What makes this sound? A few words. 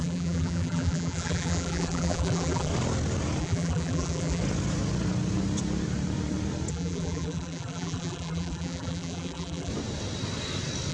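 rumble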